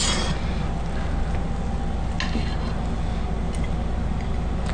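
A serving spoon scooping chicken and rice casserole out of a pan, a short soft scraping, followed by two light clicks of the spoon against the dish, the second sharper near the end, over a low steady hum.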